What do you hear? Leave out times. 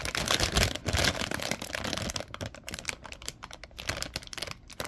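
Clear plastic bags holding Gunpla model-kit runners crinkling and rustling as they are handled, in irregular bursts with a few short pauses.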